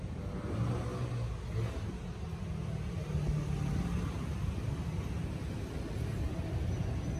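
Steady low outdoor rumble.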